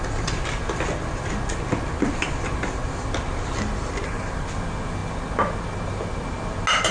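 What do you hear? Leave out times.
A measuring cup scooping flour from a container, with soft scrapes and light taps.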